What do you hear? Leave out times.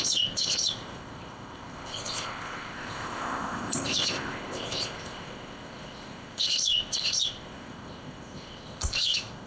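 Male European goldfinch singing.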